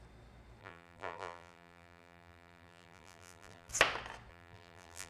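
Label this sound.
knife chopping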